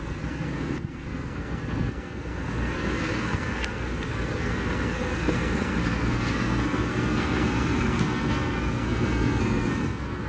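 Jet aircraft engine noise at an airport: a steady rumble with a hiss. It grows louder over several seconds and drops back near the end.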